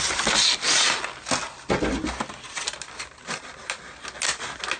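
Cardboard box and clear plastic tray packaging being opened and handled: a rustling scrape in the first second, then scattered plastic clicks and taps, the loudest a little over four seconds in.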